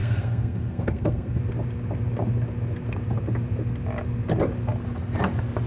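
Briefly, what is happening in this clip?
A refrigerant identifier's hose coupler being worked off an A/C service port: handling noises and a few sharp clicks.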